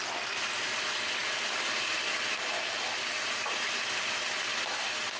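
Steaks sizzling as they cook: a steady hiss with a few faint ticks.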